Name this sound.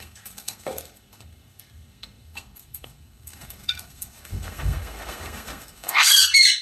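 parrot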